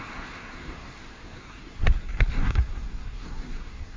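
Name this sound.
water slide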